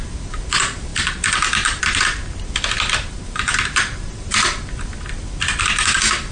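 Computer keyboard being typed on in short bursts of keystrokes, with one louder key press about halfway through.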